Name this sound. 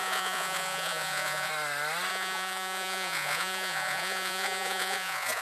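chainsaw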